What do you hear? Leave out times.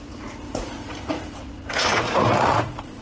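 Steel tie rod clamped in a cast-iron bench vise being levered by hand to straighten it: irregular metallic clinks, knocks and scraping strains against the vise jaws.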